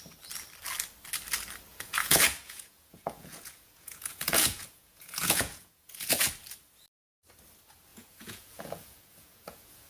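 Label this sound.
knife chopping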